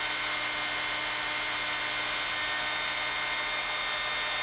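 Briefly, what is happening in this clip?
Handheld hair dryer running steadily: a constant motor-and-fan whine over the rush of blown air.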